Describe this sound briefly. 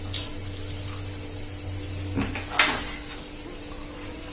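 Spoons clinking and scraping against small bowls and plates as two people eat.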